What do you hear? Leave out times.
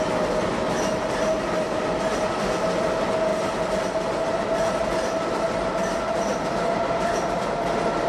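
Container freight wagons rolling over a steel girder bridge: a steady rumble with clicking wheels and a few sustained ringing tones that drift slowly in pitch.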